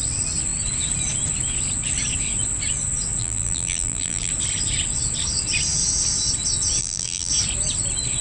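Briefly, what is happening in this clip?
Steady high-pitched insect drone, like crickets, with many short bird chirps scattered through it, over a low rumble.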